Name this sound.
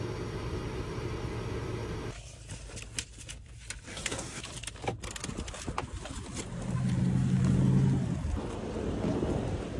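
car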